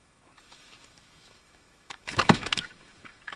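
Handling noise while a fish is weighed: scattered light clicks, then a loud burst of rattling and clattering a little over one and a half seconds in, and more light clicks after it.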